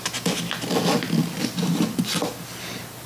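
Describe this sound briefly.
Blue painter's tape being handled and rubbed down by fingers over a veneer patch.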